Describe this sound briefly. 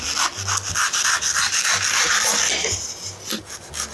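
Kitchen knife slicing through a ripe mango: a long run of rasping, scraping strokes as the blade saws through skin and flesh.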